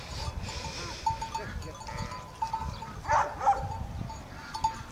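Sheep bells clinking irregularly as a flock of sheep and lambs moves and grazes, with a sheep bleating a couple of times a little past the middle.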